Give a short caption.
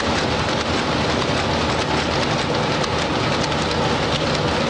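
Many belt-driven power looms running together in a weaving shed: a dense, steady clatter of rapid clicks.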